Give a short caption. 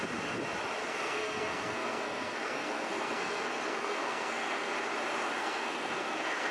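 Jet engines of a twin-engine widebody airliner running at low thrust while it taxis: a steady rushing hiss with a faint whine.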